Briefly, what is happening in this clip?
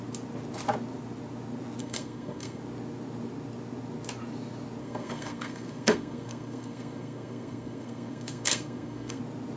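Adhesive tape being picked at and peeled off a netbook LCD panel's display cable connector by fingernails: a few scattered sharp clicks and crackles.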